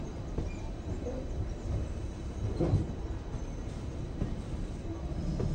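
Passenger train running on the rails: a steady low rumble with scattered knocks, and a louder thump about halfway through.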